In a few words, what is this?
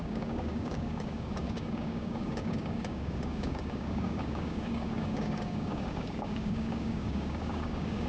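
car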